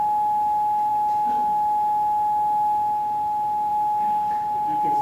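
Loudspeaker, fed by a signal generator and amplifier, sounding a single loud, steady pure tone at about 840 Hz. The tone is set to the resonant frequency of a glass to drive it into vibration.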